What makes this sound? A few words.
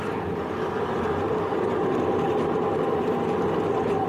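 car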